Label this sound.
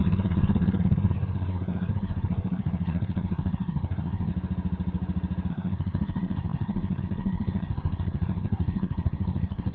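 scooter engine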